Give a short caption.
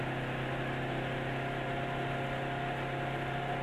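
Goggomobil's small two-stroke twin engine running steadily at cruising speed, heard from inside the cabin with road noise.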